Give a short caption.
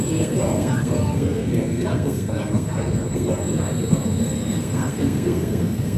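Double-deck electric regional train rolling slowly along the platform, a steady low rumble of wheels and running gear, with people's voices chattering over it.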